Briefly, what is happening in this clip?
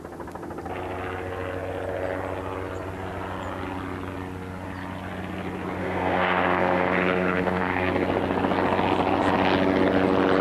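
Low-flying helicopter with its rotor beating steadily.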